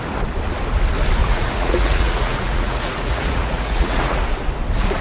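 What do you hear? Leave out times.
Small sea waves washing up onto a sandy beach and drawing back.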